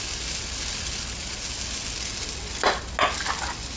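Pancake batter sizzling quietly on a Presto electric griddle set to 250 as it is poured from a measuring cup. Two sharp taps come in quick succession about three seconds in.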